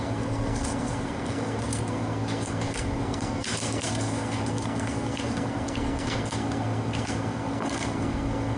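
Scissors snipping through a paper envelope, a series of light sharp clicks, with paper handling between them and two louder clicks, one about three seconds in and one near the end. A steady low hum runs underneath.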